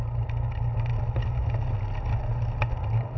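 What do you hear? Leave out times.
Bicycle ride heard through a handlebar-mounted camera: a loud, steady low rumble of vibration and wind.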